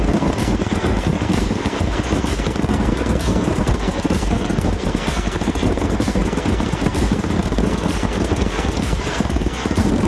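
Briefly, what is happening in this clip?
Fireworks display going off: a dense, unbroken crackle of many rapid small reports, like a fusillade.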